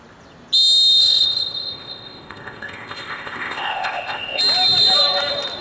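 Referee's whistle blown twice on a football pitch: one loud, steady blast of about half a second about half a second in, and a second blast near four and a half seconds in, with players shouting between and after.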